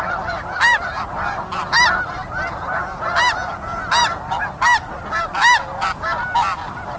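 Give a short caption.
A flock of snow geese calling busily, many honks overlapping into a continuous chorus.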